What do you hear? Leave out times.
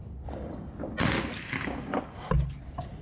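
FX Impact M3 PCP air rifle firing a single shot.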